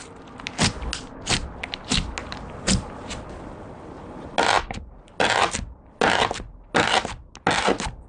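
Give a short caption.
Purple slime being stretched and pressed by hand, with small sticky pops and crackles.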